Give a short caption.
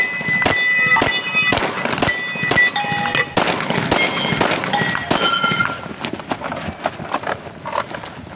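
9mm Glock 34 pistol fired in rapid strings of shots, with steel targets ringing as they are hit.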